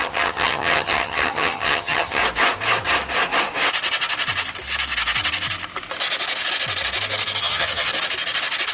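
Coarse 36-grit sandpaper on a hand sanding block rubbed rapidly back and forth over the painted carbon-fibre hull of a rowing shell, stripping the paint and primer down to the carbon around a repair. The strokes come quickly and evenly, then run faster and blur into a near-continuous rasp in the second half.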